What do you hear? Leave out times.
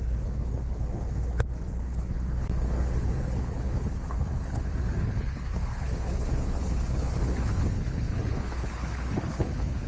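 Off-road farm vehicle engine running steadily as it drives up a snowy track, with heavy wind buffeting on the microphone.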